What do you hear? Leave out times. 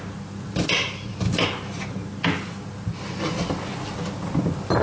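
Kitchen knife slicing small cucumbers on a wooden cutting board.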